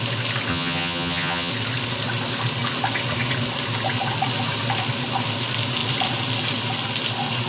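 Chicken pieces browning in a frying pan, sizzling gently: a steady hiss with small scattered crackles.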